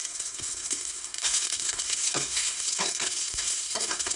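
Dumplings pan-frying in oil in a nonstick frying pan: a steady sizzle broken by sharp crackles and pops of spattering oil.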